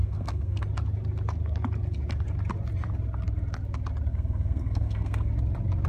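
Horse hoofbeats on sand, a quick run of short sharp clicks from a horse moving at a steady gait, over a steady low rumble.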